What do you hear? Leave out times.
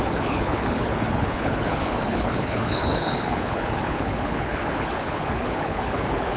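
Steady wind noise on the microphone.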